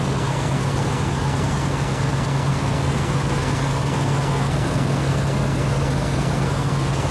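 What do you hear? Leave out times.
Helicopter in flight heard from inside its cabin: a loud, steady drone of engine and rotor with a strong low hum, unchanging throughout.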